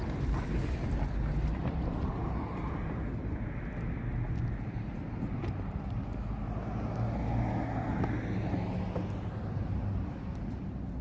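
A car engine running close by, a steady low hum, with wind rumbling on the microphone.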